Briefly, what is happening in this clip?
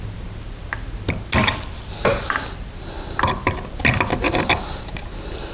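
Metal lockpicking tools clicking and scraping in a brass Mila Evolution cylinder lock, in scattered short bursts.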